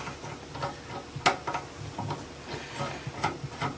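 Light, irregular clicks and ticks of metal plumbing fittings as the coupling nut of a braided flexible water supply line is hand-threaded onto a chrome bidet T-connector, with one sharper click about one and a half seconds in.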